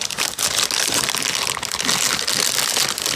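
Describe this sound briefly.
Plastic cellophane packets of craft supplies crinkling and rustling in irregular crackles as they are handled and slid into a paper pouch.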